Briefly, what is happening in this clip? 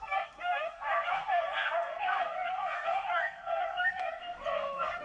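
A pack of beagles baying nonstop, many voices overlapping: hounds running a rabbit on its scent.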